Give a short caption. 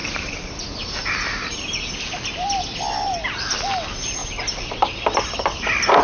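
Birds chirping in short calls over a steady outdoor background.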